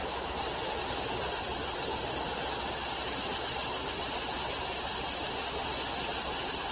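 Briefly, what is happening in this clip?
Abrasive sandblasting of steel plate: a loud, steady hiss of compressed air and grit from the blast nozzle, running without a break.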